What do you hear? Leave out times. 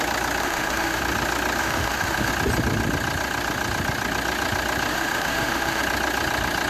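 Hyundai Terracan's 2.9 CRDi four-cylinder common-rail turbodiesel idling steadily under an open hood, with a steady high whine over the diesel clatter. Its Delphi injectors have just been repaired, and it runs evenly.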